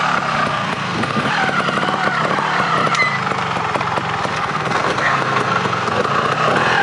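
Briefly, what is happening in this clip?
Trials motorcycle engine being ridden over a dirt trail, its revs rising and falling constantly as the throttle is worked.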